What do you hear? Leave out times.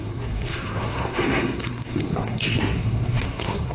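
A person biting and chewing food close to the microphone, with many short crisp crunches and mouth clicks.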